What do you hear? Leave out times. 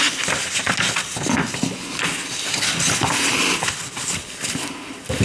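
Loose sheets of printed paper being shuffled and turned on a table: a run of soft, irregular rustles and light paper taps.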